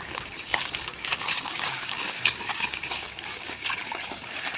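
Hands working wet clay in a shallow trough of muddy water: irregular small splashes and sloshes of the clay slurry.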